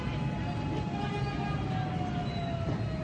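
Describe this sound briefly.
Heavy city traffic rumbling.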